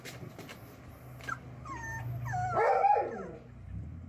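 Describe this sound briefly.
24-day-old Doberman puppies whimpering and yipping in short, high, falling cries.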